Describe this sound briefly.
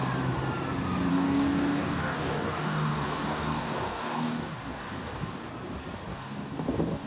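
CrossCountry Class 170 Turbostar diesel multiple unit pulling away from the platform, its underfloor diesel engines working under power with the engine note shifting in steps.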